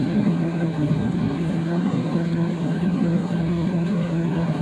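Steady low machine hum with a few fixed low tones, unchanging throughout.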